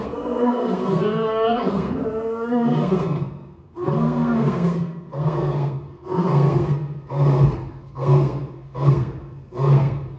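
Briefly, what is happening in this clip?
Male African lion roaring.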